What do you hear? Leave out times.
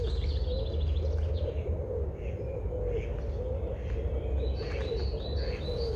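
Several birds singing outdoors. High, rapid trills recur a few times over runs of low, repeated call notes, with a steady low rumble underneath.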